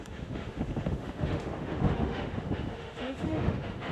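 Steam locomotives working hard up a steep gradient: a heavy, uneven chuffing exhaust, with wind buffeting the microphone.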